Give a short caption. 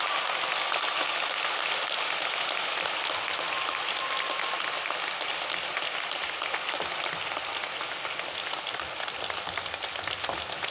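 Audience applauding.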